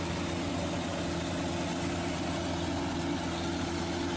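Engines of a rice combine harvester at work cutting rice and of a tracked rice-sack carrier running beside it: a steady, unchanging drone.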